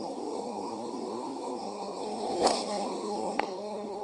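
Driver striking a golf ball off the tee: one sharp crack nearly two and a half seconds in, the loudest sound, with a short rising rush just before it. A fainter click follows about a second later over a steady outdoor hiss.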